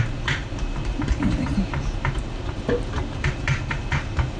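Fingertips pressing and patting oiled pizza dough out across a metal pan, giving an irregular scatter of short, sticky clicks and taps.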